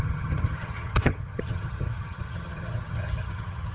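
Motorboat engine droning steadily, with a sharp click about a second in.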